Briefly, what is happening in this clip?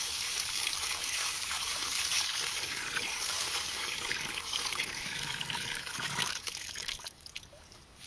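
Ten litres of water poured in a steady stream into a 60 cm deep hole dug in stony soil, splashing on the bottom: the filling of the hole for a soil percolation test.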